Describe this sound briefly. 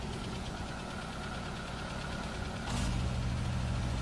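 Waldon 6000 articulating loader's engine running.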